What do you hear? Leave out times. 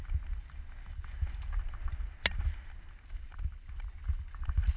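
Canfield Yelli Screamy 29er hardtail mountain bike descending a rocky dirt singletrack at speed: tyres crunching over dirt and stones and the bike rattling, under heavy wind buffeting on a helmet-mounted camera.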